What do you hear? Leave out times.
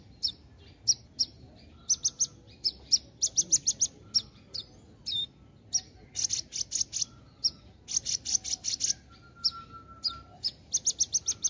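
Young van Hasselt's sunbird (kolibri ninja) chattering: rapid trains of short, high, scratchy 'cret-cret' chirps, repeated in bursts with short pauses between them.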